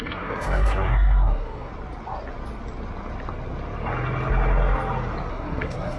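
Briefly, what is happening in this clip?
Road and wind noise from the moving Ford Raptor pickup, picked up by a camera outside the truck.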